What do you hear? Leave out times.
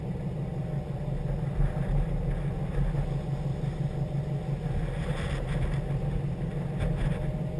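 2011 Subaru WRX's turbocharged flat-four engine idling steadily.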